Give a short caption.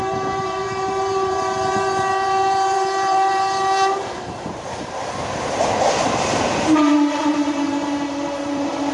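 An Indian Railways WAP4 electric locomotive's horn sounds a series of blasts as the express approaches at nearly 100 km/h: two short ones.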